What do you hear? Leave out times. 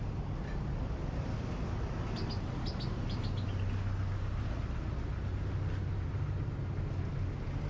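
Road traffic: vehicle engines running steadily along the street.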